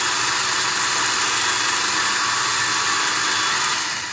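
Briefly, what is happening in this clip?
Electric motor and PTO gear train of a homemade metal RC tractor running at high speed with a steady whir.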